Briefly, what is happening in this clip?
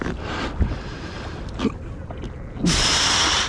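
Angler's heavy breaths and grunts while straining against a large tarpon, over a steady rumble of wind and water around a small inflatable boat.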